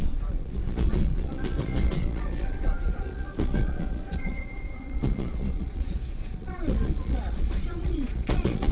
Chungli, Taoyuan - On the train